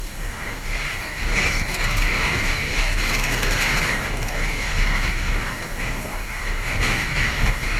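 Water rushing and splashing along the hull of a moving catamaran, a faint steady wash with a low rumble underneath that swells and ebbs, a little louder from about a second in.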